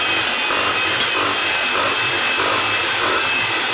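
Electric mixer running steadily, its beaters whirring through butter and egg in a metal bowl: a loud, even motor noise with a thin high whine.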